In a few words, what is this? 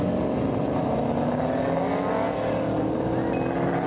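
race car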